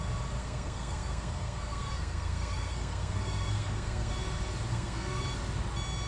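Dump truck reversing, its back-up alarm sounding as a run of short, evenly spaced high beeps over the low, steady running of heavy diesel engines.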